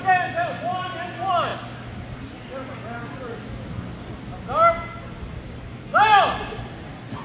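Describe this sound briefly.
A high-pitched voice calling out loudly in four short bursts of shouting, with quieter gaps between, over a steady low hum.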